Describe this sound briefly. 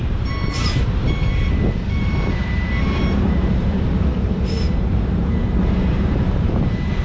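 Heavy diesel earthmoving machinery (excavators and dump trucks) running with a steady low rumble, while a reversing alarm beeps repeatedly.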